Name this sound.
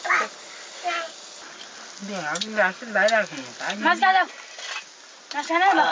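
sizzling food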